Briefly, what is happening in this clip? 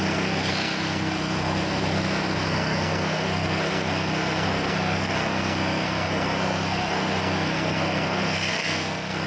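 Engine-driven elephant-grass (napier grass) chopper running steadily while stalks are fed in and cut, with brief bursts of noise now and then as the grass hits the blades.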